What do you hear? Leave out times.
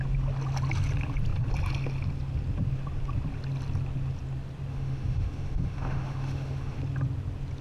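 Kayak paddle strokes splashing, with water lapping along a sit-on-top fishing kayak's hull as it moves.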